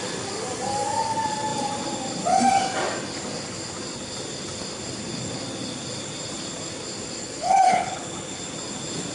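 Baby macaque giving soft, high, pitched coo calls: a faint drawn-out one about half a second in, a short one about two and a half seconds in, and a louder short one about seven and a half seconds in.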